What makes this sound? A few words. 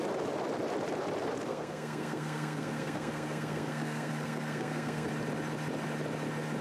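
outboard motor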